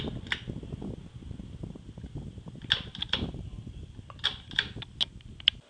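Ceiling fan running faintly under a low, uneven rumble, with scattered sharp clicks and ticks in a cluster about three seconds in and again near the end.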